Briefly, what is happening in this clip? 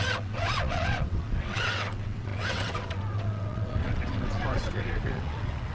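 Indistinct talk from people nearby, in several short stretches, over a steady low rumble.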